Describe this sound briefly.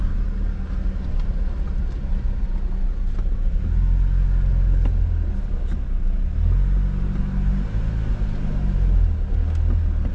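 Four-wheel-drive vehicle's engine running steadily on a slow, steep descent, its note rising and falling as the revs change.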